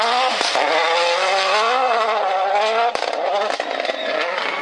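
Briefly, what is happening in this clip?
Toyota Yaris WRC rally car's 1.6-litre turbocharged four-cylinder engine revving hard through the gears on a stage.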